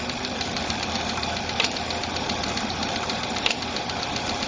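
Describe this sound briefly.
Old Argo mechanical taximeter driven through its cable by a speedometer test machine: a steady whir of turning gears.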